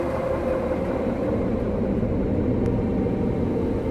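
A steady low rumbling drone with a few faint held tones above it.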